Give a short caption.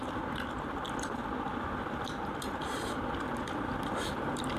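Several people eating rice and curry with their hands and chewing, with frequent short smacks and clicks over a steady background hiss.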